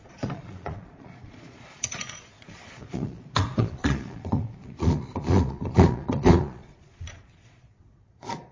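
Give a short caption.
Marking gauge scribing along timber in a series of scratchy rubbing strokes, in two runs.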